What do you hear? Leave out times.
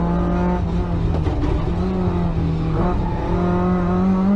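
A Lada 2107 rally car's 1.3-litre four-cylinder engine, heard from inside the cabin, pulling hard and revving up and down again and again as the driver changes gear.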